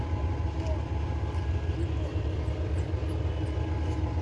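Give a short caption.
Steady motor drone, unchanging in pitch, with a few short sharp clicks now and then.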